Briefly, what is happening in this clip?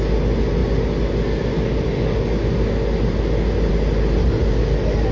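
Washington Metrorail train heard from inside the railcar: a steady rumble with a constant low hum running under it.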